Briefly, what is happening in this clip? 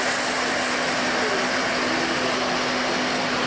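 Model trains running on a large layout: a steady rumble of wheels on track with a constant low hum, over the chatter of a crowded hall.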